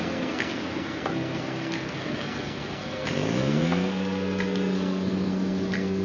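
A vehicle engine running, rising in pitch a little past halfway and then holding steady, with faint ticks at fairly even spacing.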